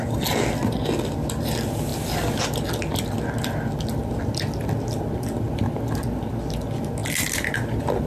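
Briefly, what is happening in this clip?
Someone biting and chewing a crunchy snack close to the microphone.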